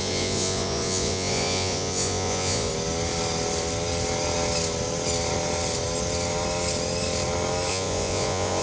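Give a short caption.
Engine brush cutter running at steady high revs while cutting grass.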